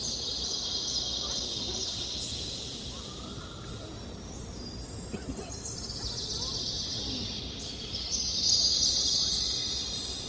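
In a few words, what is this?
crowd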